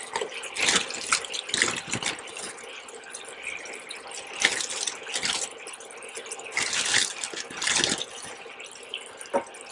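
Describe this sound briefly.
Oil, garlic and herbs sizzling in a hot grill pan.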